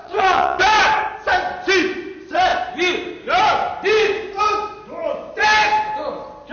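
A line of male recruits counting off in French at roll call, each man shouting his number in turn: a fast string of loud single shouts, about two a second, each dropping in pitch, echoing in a corridor.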